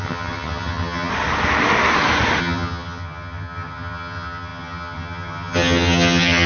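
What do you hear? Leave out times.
Road traffic on a bridge.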